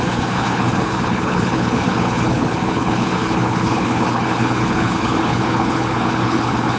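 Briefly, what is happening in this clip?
New Holland Clayson 1530 combine harvester running steadily while cutting and threshing oats, its engine and machinery making a constant drone.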